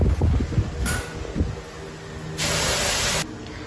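Kitchenware knocking and clattering at a sink for about the first second, then quieter. Near the end comes a short, steady hiss of under a second that starts and stops abruptly.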